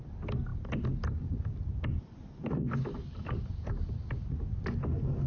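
Irregular light clicks and knocks of a spinning rod and reel being handled and cast aboard a plastic sit-on-top kayak, over a steady low rumble of wind and water.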